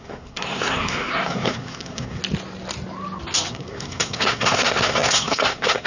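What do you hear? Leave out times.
Airsoft guns firing rapid strings of shots.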